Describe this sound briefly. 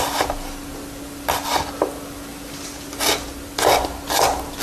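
Chef's knife dicing Roma tomatoes on a wooden cutting board.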